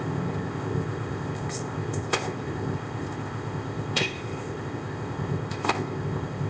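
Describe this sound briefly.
Cooking utensils clinking and scraping against a large pot while noodles are tossed and stirred, with several sharp clinks scattered irregularly, over a steady low hum.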